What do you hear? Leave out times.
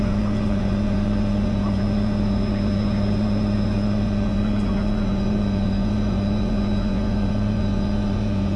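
Helicopter turbine and rotor drone heard from inside the cabin: a steady low hum with a thin, steady high whine over it, unchanging throughout.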